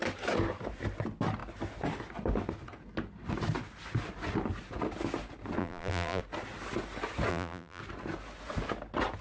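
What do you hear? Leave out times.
A cardboard box and its paper packing being torn open and handled.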